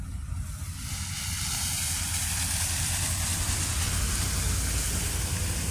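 Road traffic noise on a wet, slushy street: a steady low rumble, with a broad hiss like tyres on slush that swells about a second in and holds.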